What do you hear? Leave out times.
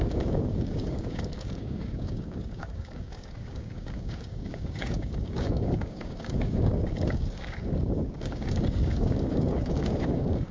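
Mountain bike descending a dirt trail at speed: wind buffets the helmet-mounted action-camera microphone, rising and falling in waves, while the tyres roll over dirt and roots and the bike rattles with scattered sharp clicks and knocks over bumps.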